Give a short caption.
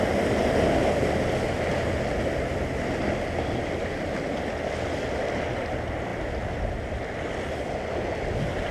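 Sea surf washing over a low rock shelf.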